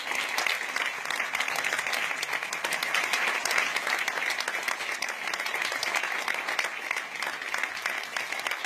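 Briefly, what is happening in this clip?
Audience clapping steadily: sustained applause from a crowd, many hands at once.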